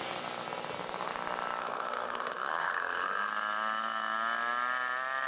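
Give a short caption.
A radio-controlled model tow plane's engine and propeller run at low revs.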